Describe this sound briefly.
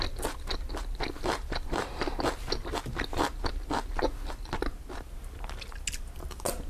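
Close-miked mouth sounds of someone chewing and crunching raw vegetables (leafy greens and carrot slices).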